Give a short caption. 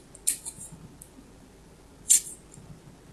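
Small scissors snipping through felt: about a dozen short, sharp snips at irregular intervals as a small piece is cut out, with near-quiet gaps between.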